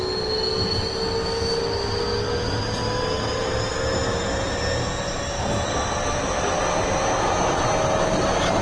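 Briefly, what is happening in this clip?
Seibu 30000 series electric train with a Hitachi two-level IGBT VVVF inverter, heard from inside a motor car: the traction motors' whine rises slowly and steadily in pitch and grows louder as the train picks up speed, over the rumble of the wheels on the rails.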